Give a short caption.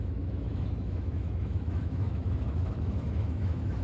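Freight locomotive's air horn sounding for a grade crossing.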